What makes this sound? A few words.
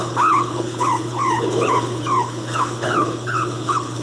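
puppy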